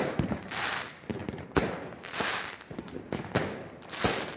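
New Year's fireworks going off: a sharp bang about once a second, between stretches of hissing crackle from bursting shells.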